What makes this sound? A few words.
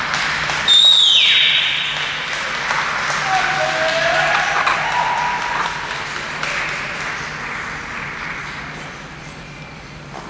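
audience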